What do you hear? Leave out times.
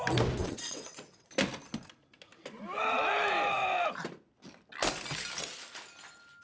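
A slapstick scuffle: a run of loud thuds, crashes and breaking sounds.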